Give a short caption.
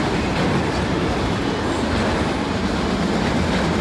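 A freight train of autorack cars rolling past, with a steady rumble of steel wheels on rail and clicks as the wheels cross rail joints.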